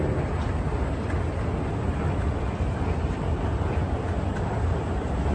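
Steady rumble of heavy street traffic at a busy multi-lane intersection.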